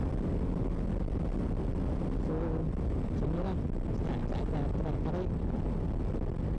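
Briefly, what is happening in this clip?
Yamaha Tracer 9 GT's 890 cc inline three-cylinder engine running steadily at cruising speed, under a loud, constant rush of wind over the microphone.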